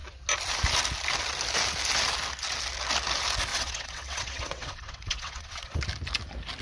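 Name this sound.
plastic bag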